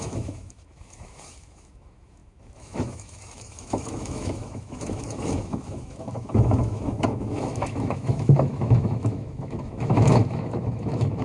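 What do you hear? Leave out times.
Dry sticks and pine needles rustling and crackling as gloved hands gather them up off the forest floor, with irregular louder knocks as sticks are handled.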